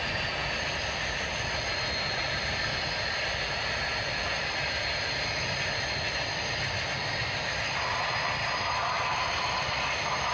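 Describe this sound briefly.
Freight train cars rolling past under a steady hiss of rain.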